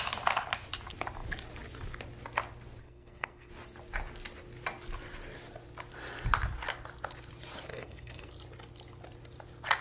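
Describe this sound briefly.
A German Shepherd working a plastic treat-puzzle feeder: irregular clicks and clatters as its nose pushes and flips the plastic lids and sliding bone pieces, mixed with the crunch of the dog chewing the treats it finds.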